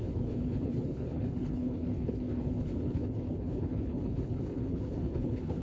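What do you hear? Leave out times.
Steady cabin noise of an airliner in flight: a constant dull rush of engines and airflow with a low steady hum running under it.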